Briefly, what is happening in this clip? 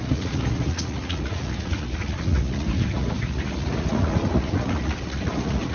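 Steady rain falling, with a continuous low rumble of rolling thunder under it.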